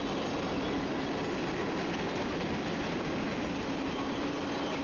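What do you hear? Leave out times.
Railroad tank cars of a freight train rolling past, with a steady, unbroken noise of steel wheels running on the rails.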